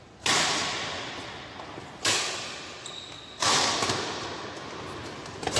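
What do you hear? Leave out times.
Badminton rackets hitting a shuttlecock back and forth in a rally.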